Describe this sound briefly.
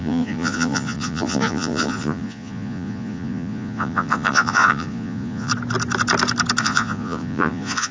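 Light clicks and rattles of ignition coils and their connectors being handled and pressed into place on a Dodge 4.7 L V8. Short irregular clicks are heard over a steady low hum.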